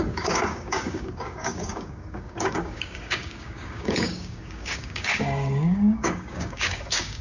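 Metal tools and a steel rod clinking and knocking against each other and the wooden workbench as they are handled: irregular sharp clicks and taps.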